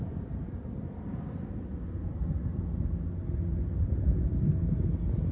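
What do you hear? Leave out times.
Twin-engine widebody jet airliner passing low overhead.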